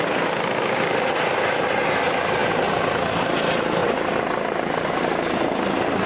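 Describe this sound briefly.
ADAC Eurocopter EC135 rescue helicopter flying low overhead on its approach to land: a loud, steady rotor and turbine sound with no breaks.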